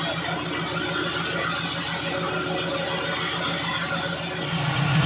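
Off-road 4x4 vehicle's engine running steadily, then revving louder about four and a half seconds in.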